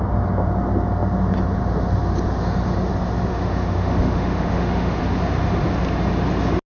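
Steady low hum of a JR East HB-E300 series hybrid railcar standing at a station platform with its machinery running, cut briefly by a short dropout near the end.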